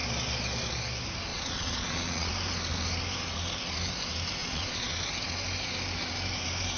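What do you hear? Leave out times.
Aerosol can of PlastiKote Garden spray paint hissing as paint is sprayed onto a wicker chair, a continuous hiss that wavers slightly in tone as the can is swept back and forth.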